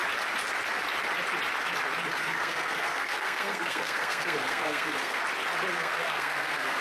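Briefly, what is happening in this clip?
A large audience applauding steadily.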